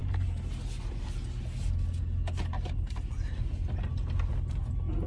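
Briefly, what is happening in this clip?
Car engine and road noise heard from inside the cabin while driving slowly. The low drone swells several times as the car speeds up and slows, with a few scattered clicks.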